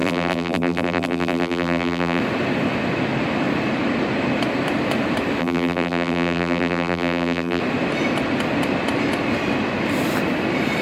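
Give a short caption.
Steady rumble inside an Alstom R160A subway car, with scattered faint clicks and a few brief thin high-pitched tones.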